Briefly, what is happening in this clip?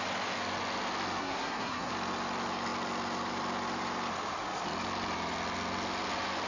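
Tatra 8x8 trial truck's diesel engine running hard under load as the truck strains, stuck nose-down in deep mud.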